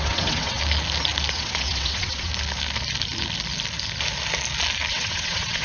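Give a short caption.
Fish and banana flower sizzling in a steel pot while metal tongs stir and turn them.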